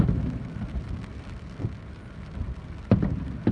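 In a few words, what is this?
fireworks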